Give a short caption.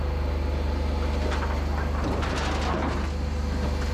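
Refuse truck's rear bin lift and compactor running on hydraulic power: a steady engine and hydraulic drone, with clanks and rattles as a wheelie bin is lifted and emptied into the hopper.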